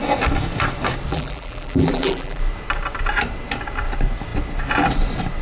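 Wooden chair parts knocking and rubbing together as a seat panel and screw are fitted by hand: a series of irregular light taps and clicks.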